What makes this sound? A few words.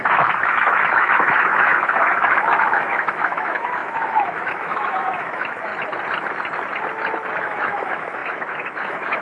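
crowd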